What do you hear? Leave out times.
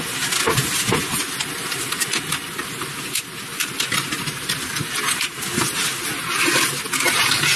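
Scattered light clicks and taps from a laptop and small tools being handled during disassembly.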